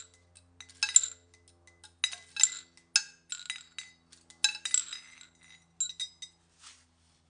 Soundscapes > Urban
Small metal tubes clanged and shuffled on concrete arrythmically. Recorded with a Zoom h1n.